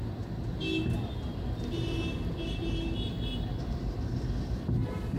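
Road traffic noise from a moving vehicle: a steady low rumble, with a few brief high-pitched tones about a second in and again between two and three and a half seconds in.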